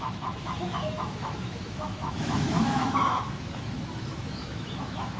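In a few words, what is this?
chicken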